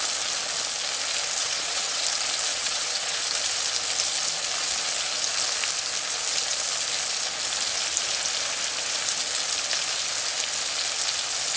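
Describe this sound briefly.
Sausage slices, pepper rings and tomato sizzling in oil in a wok, a steady frying hiss.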